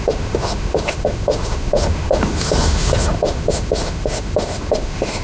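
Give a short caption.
Whiteboard marker writing on a whiteboard.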